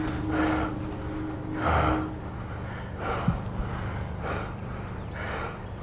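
A frightened old man breathing hard through an open mouth, faint gasping breaths about once a second.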